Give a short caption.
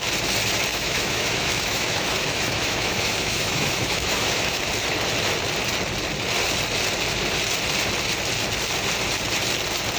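Heavy rain beating on a moving car's windscreen and roof, heard from inside the cabin, mixed with the steady hiss of tyres on the wet road. An even, unbroken wash of noise.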